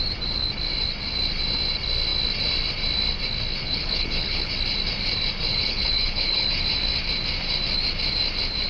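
A dense chorus of insects chirping, a high, steady trill that keeps up without a break.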